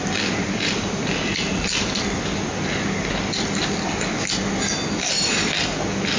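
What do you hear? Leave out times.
A man eating with his fingers from a steel plate: chewing, small crunches and light clicks of food being mixed and bitten.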